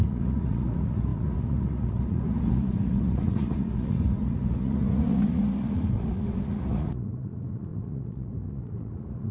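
Audi RS3's turbocharged 2.5-litre five-cylinder engine heard from inside the cabin, pulling hard with its pitch rising for a few seconds, then falling away. About seven seconds in, the sound cuts abruptly to a quieter, duller drone of engine and road noise.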